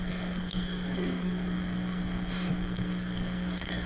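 Steady electrical mains hum with a faint click about two-thirds of a second in.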